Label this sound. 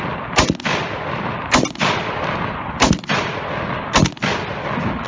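rifle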